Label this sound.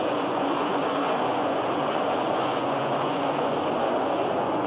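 race car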